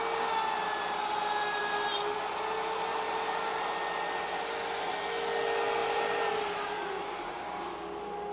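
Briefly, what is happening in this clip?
The router on a CNC router table running at speed with a steady high whine while the bit mills plywood.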